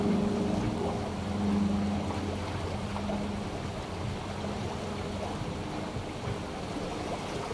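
Sea waves washing and breaking on a beach, with an airplane's low engine drone that fades out by about halfway through.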